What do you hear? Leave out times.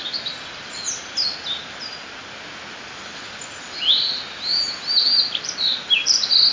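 Birds chirping: short, high calls that come in scattered clusters over a steady faint hiss.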